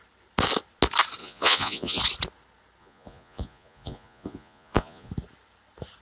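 Handling noise picked up by the phone's microphone while the screen is being used: a rustling, crunchy scrape lasting about two seconds shortly after the start, then scattered sharp taps, the sharpest about five seconds in.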